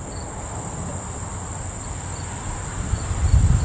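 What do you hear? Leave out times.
Steady high-pitched insect chorus.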